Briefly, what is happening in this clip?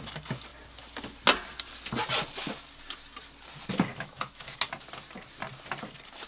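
Irregular knocks, clunks and rustles of tools, rags and plastic oil buckets being handled.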